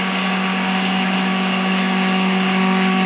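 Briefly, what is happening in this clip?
CNC milling machine cutting a pocket in cast iron with an end mill: steady machining noise.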